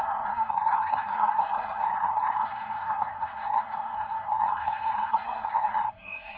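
K'nex Light and Sound Thrill Park set running, a steady mechanical whirring and rattling from the motorised model. About five and a half seconds in it cuts off abruptly, and a quieter sound with a few thin high tones follows.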